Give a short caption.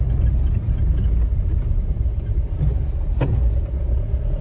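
Steady low rumble of a car driving over a rough road, heard from inside the cabin, with a few short sharp knocks along the way.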